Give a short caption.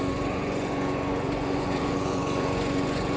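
Hyundai petrol lawn mower running steadily while it cuts through tall weeds such as burdock, collecting them into the grass catcher.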